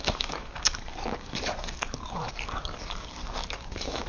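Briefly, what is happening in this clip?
Crunching and chewing of crisp deep-fried Vietnamese spring rolls (chả giò) wrapped in lettuce and herbs, picked up close on a clip-on microphone: a dense, continuous run of sharp crackly crunches with each bite and chew.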